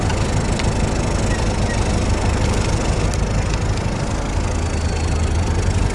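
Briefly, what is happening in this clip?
A steady low engine rumble at idle, without change.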